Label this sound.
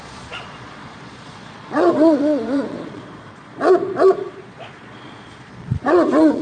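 dog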